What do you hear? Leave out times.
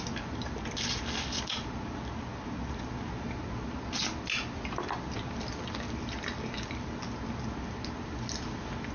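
Biting and chewing of fried chicken wings coated in crushed Flamin' Hot Cheetos: scattered crunches and mouth clicks.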